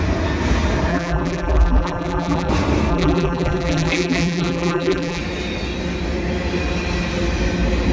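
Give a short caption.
Freight train cars rolling past at close range: a steady rumble of steel wheels on rail, with clicks as the wheels pass over rail joints.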